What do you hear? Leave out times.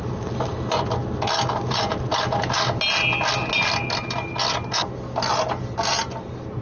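Hand ratchet clicking in quick runs of strokes as it drives in the bolts of the protective shield over a truck's DEF dosing pump.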